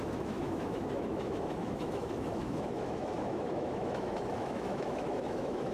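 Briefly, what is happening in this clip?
Narrow-gauge train running, a steady rumble of wheels on rail heard from beside the carriages.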